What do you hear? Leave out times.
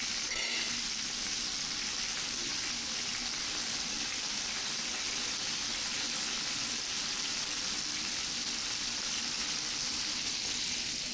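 Small flour-dredged whole fish shallow-frying in hot oil in a pan: a steady sizzle, with a fork turning the fish.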